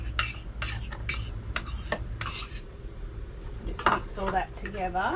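Metal spoon scraping and tapping against a small bowl, knocking chopped onion and green chilli into a glass bowl of marinade. It makes a quick run of clinks and scrapes, about two a second, that stops about three seconds in.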